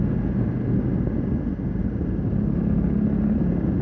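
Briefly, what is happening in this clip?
Steady low hum and rumble with no distinct events: the background noise running through the soundtrack of an old Super 8 film transfer.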